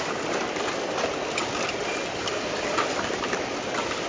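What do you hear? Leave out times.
Steady rumbling hubbub of a busy airport concourse, heard while moving through it, with faint scattered clicks.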